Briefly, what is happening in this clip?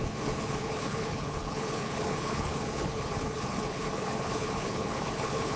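Naili A55 rotary vane air compressor running with a steady hum and several steady tones.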